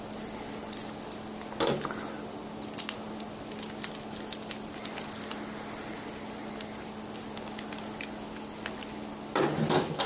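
Small stamped-metal construction-kit parts clicking and clinking as they are handled and a screw is turned with a small screwdriver: scattered light ticks, a louder knock about one and a half seconds in, and two louder knocks close together near the end.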